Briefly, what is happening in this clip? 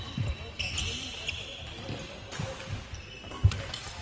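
Badminton rackets striking shuttlecocks in quick irregular clicks, mixed with sneakers squeaking on the wooden court floor and indistinct voices across the hall.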